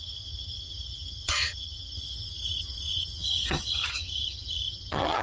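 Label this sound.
rooster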